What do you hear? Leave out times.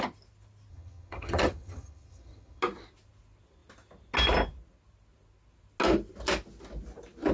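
Irregular clicks, taps and knocks of a screwdriver and hands on the plastic housing of a dehumidifier as it is unscrewed and turned over.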